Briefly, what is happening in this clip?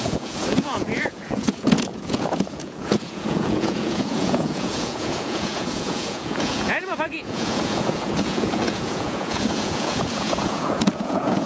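Dog sled under way on snow: a steady rushing scrape of the runners over the snow, with wind buffeting the microphone. Brief high cries break in a few times.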